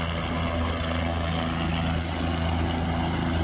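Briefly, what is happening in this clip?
Helicopter running on the ground with its rotor turning: a steady high turbine whine over a constant low engine and rotor drone.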